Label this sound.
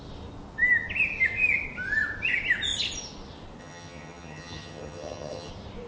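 bird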